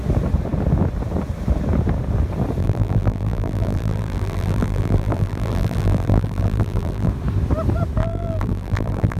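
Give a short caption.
Wind buffeting the microphone over the rush of a tow boat's wake and the boat running at speed: a loud, steady noise heavy in the low end.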